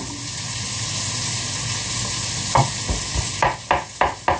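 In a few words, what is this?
frying onions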